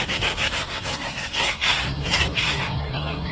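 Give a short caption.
Hand-finishing tool rubbing and scraping over the surface of setting concrete in quick back-and-forth strokes. It comes in three spells with short pauses between, and a steady low hum runs under each spell.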